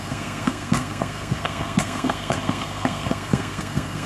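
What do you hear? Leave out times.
Bamboo skewer tapping and pressing on glued paper layers: irregular light taps and clicks.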